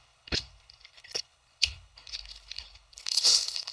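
A few faint clicks and a sharper tap about two seconds in, then a foil O-Pee-Chee Platinum hockey card pack crinkling and tearing open in the last second or so.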